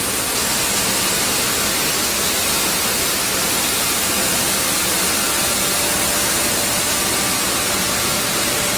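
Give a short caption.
Flour mill plant machinery running: a steady hiss of motors, fans and air with a faint steady hum tone under it.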